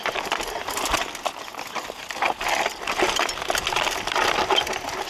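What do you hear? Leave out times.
Mountain bike rattling down a rocky dirt singletrack: frequent clicks and knocks from the frame and tyres over stones.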